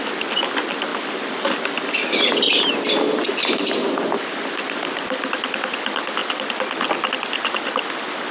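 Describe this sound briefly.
Hand hoe scraping and chopping through stony garden soil, a quick gritty crackle of small clicks coming in bursts as the blade is dragged and struck again and again. A bird chirps now and then.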